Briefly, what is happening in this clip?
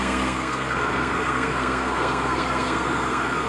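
An engine idling steadily.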